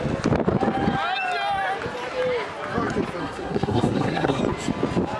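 Several people's voices calling out and talking, with a high gliding call about one and a half seconds in.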